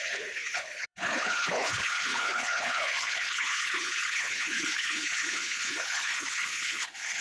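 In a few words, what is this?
rooster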